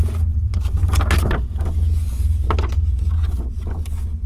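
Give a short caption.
A steady low rumble throughout.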